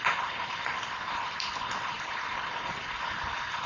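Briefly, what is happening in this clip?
Wood fire crackling faintly.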